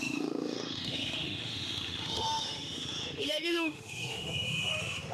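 Motor vehicle engine noise, a steady low rumble from traffic on the road close by, with a short burst of voices about three and a half seconds in.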